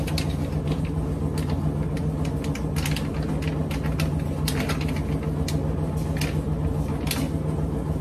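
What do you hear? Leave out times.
Frequent light clicks and knocks from handling a plastic food container of ground-meat filling on a kitchen counter, over a steady low hum.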